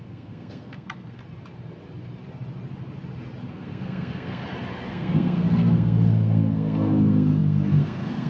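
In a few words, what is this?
engine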